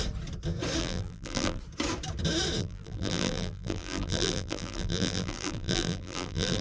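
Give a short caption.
Rapid, unbroken rasping and scraping strokes, sawing- or filing-like, from hand work on plastic PVC drain pipe under a kitchen sink.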